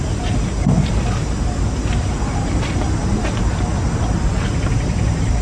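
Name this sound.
monkey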